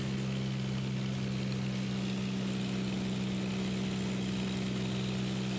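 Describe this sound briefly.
A light aircraft's engine and propeller drone steadily, heard from inside the cabin.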